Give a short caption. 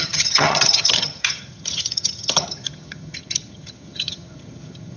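Hard plastic clicks, clacks and rattles of two soldering-gun housings being taken apart and handled.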